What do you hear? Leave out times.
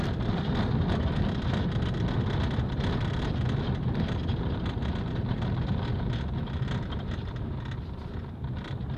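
Car driving along a dirt road, heard from inside the cabin: a steady low engine and tyre noise with many small clicks and rattles from the rough surface.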